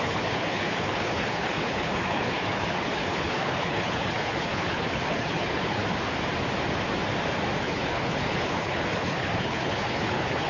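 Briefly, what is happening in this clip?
Steady, even rush of ocean surf, with no single wave crash standing out.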